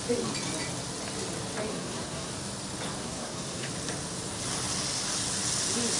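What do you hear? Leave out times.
Meat sizzling on a flat steel teppanyaki griddle.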